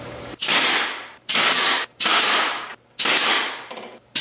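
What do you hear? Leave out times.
Pneumatic nail gun driving nails into MDF.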